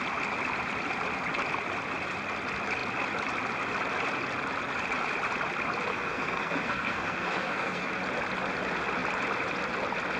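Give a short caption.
Steady rush of flowing water, as in the irrigation channels feeding flooded rice paddies at rice-planting time.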